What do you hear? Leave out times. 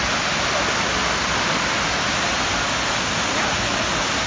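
Steady rush of falling water from a large waterfall (Tad Yuang) crashing into its plunge pool.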